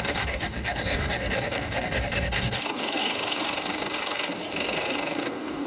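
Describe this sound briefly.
Hand filing on a small homemade Beyblade part: rough, repeated rasping strokes in several short stretches that change abruptly.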